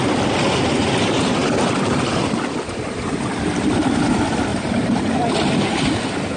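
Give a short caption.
Sea surf washing and breaking over a rocky shoreline, swelling and easing in waves, with wind buffeting the microphone.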